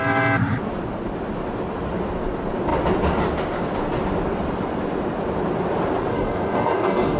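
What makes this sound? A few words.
train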